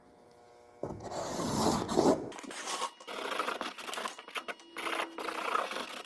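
Marker pen scratching and rubbing across brown pressed paper as lines are drawn, in short, uneven strokes that start about half a second in and keep going.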